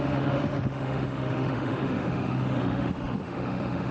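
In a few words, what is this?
motorcycle engine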